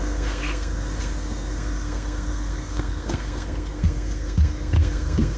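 Hands pressing and patting a sheet of rolled pastry dough on a granite countertop. Over a faint steady hum, a few soft low thumps and light taps come in the second half.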